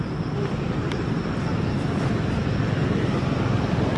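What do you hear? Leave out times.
Outdoor ambience: a steady low rumble that grows slowly louder, with a thin, steady high insect drone above it.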